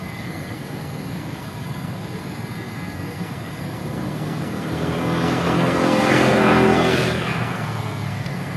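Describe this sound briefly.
A motor vehicle passing close by.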